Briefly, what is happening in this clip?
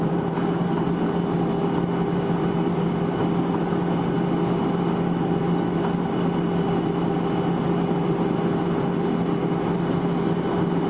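Boeing 737-800 cabin noise in flight, heard from a window seat over the wing: the steady drone of its CFM56-7B jet engines and the rush of air over the fuselage. A constant low hum runs beneath a fainter high whine.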